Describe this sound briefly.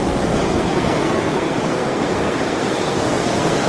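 Lake Ontario waves washing against the rocky shoreline, with wind.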